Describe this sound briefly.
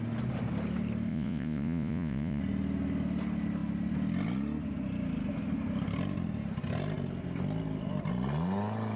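Off-road competition 4x4 buggy's engine working under load as it crawls up a steep rock slope, revved up and down in short bursts several times.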